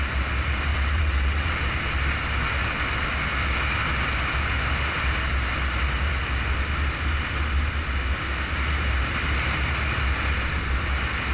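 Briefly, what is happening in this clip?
A vehicle cruising at highway speed, heard from a camera mounted on its hood: a steady deep rumble of engine and tyres under a constant rush of wind on the microphone.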